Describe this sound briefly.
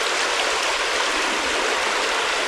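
Shallow creek flowing over a stony bed: a steady, even rushing babble of water.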